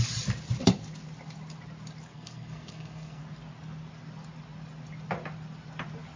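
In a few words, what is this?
water tap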